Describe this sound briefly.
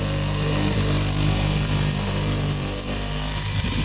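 Electric straight-knife cloth cutting machine running steadily, its upright reciprocating blade cutting through a tall stack of layered fabric.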